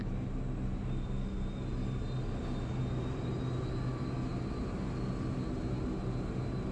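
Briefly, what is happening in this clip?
Diesel train engine idling steadily at the platform, a constant low drone with a faint high whine above it.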